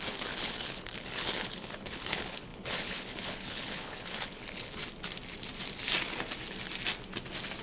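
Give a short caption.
Plastic bread bag crinkling as slices of sliced bread are pulled out, in two long spells of rustling with a short lull between.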